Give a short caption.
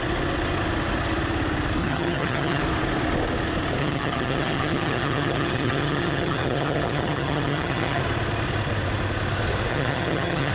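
A vehicle's engine runs at low speed over steady road and traffic rumble, its note drifting up and down with speed.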